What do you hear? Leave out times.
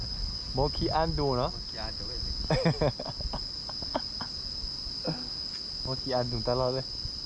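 Steady, high-pitched insect drone, a constant shrill tone, with short snatches of people talking now and then.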